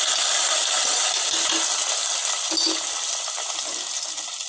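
Hot oil tempering with dried red chillies sizzling as it is poured onto wet mashed amaranth greens: a loud hiss that slowly dies down. A few light clicks of a steel ladle scraping the pan come through it.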